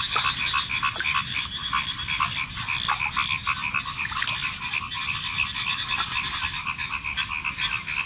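A chorus of frogs calling steadily from the flooded field, a dense run of rapid, repeating croaks, with a few sharp clicks mixed in.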